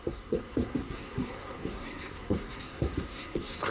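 Dry-erase marker writing on a whiteboard: a quick run of short strokes and taps, many with a faint high squeak.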